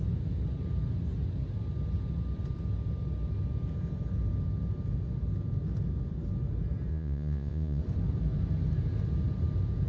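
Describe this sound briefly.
Steady cabin roar inside an Embraer E175 on short final: the twin turbofan engines and air rushing past the fuselage, with a thin steady whine over a deep rumble.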